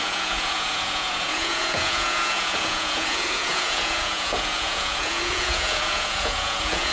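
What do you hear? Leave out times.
Portable electric winch motor whining steadily under load as it reels in its cable and drags a mini truck up a trailer deck. The pitch wavers slightly with the load, and there are a few sharp clicks.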